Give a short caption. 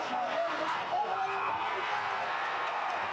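Live basketball game in a gym.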